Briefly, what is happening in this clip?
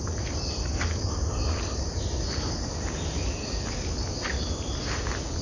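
Steady high-pitched drone of a rainforest insect chorus.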